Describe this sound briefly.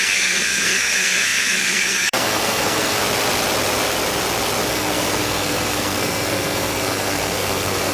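Daimler-Benz DB 605 inverted V12 aero engine running steadily on a test stand.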